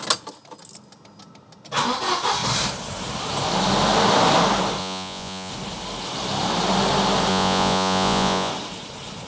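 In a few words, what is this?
car engine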